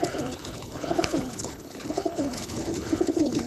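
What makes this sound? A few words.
pigeon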